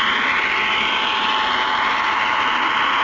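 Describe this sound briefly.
Model train locomotive's electric motor and gearing whining as it runs along the track.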